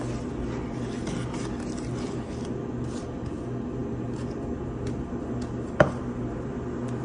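A plastic spatula faintly scraping and stirring jaggery syrup in a pan over a steady low hum, with one sharp tap about five and a half seconds in.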